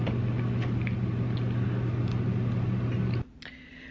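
Loud steady machine hum with a noisy wash over it, with a few light clicks of a plastic fork against a foam takeout container. The hum cuts off abruptly about three and a half seconds in.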